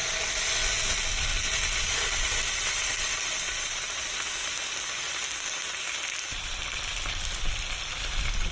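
Pork belly sizzling on the hot nonstick pan of an Urbanside portable gas grill: a dense hiss that starts suddenly as the meat goes down, with sharper pops and crackles in the last few seconds.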